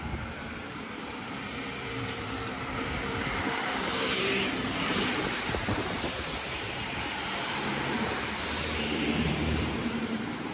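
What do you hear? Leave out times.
Street traffic: a vehicle passes close by.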